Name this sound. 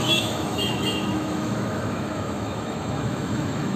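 traffic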